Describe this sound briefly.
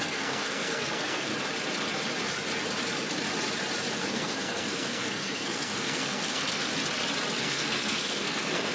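Water running steadily from a bathtub tap.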